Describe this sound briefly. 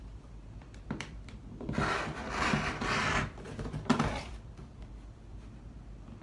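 Rotary cutter rolling along the edge of an acrylic wave ruler, slicing through the quilt's layers of top, batting and backing on a cutting mat.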